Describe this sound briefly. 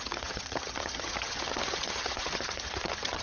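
Heavy rain drumming on a tarp overhead.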